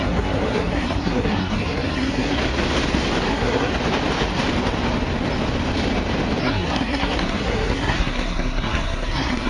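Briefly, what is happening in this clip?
Freight cars of a long mixed freight train rolling past at close range: a steady rumble with the rapid clatter of steel wheels on the rails, unbroken throughout.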